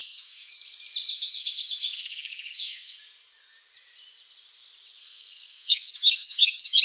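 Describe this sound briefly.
Birds chirping.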